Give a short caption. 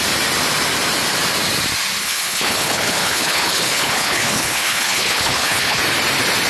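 Southern Pacific 4449, a GS-4 4-8-4 steam locomotive, moving close by with a loud steady rush of steam hiss.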